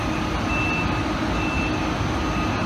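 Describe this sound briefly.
A DB Class 101 electric locomotive runs past with a rumble and a few whining tones.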